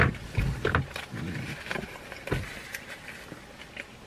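Eating and handling sounds from a paper-wrapped sub sandwich: a few sudden rustles and knocks in the first three seconds as it is handled and bitten into, then fainter chewing and small ticks.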